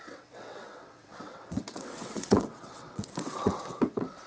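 Hands handling a cardboard vacuum-cleaner box: rubbing and scuffing over the cardboard and packing tape, with a few knocks, the loudest about two and a half seconds in.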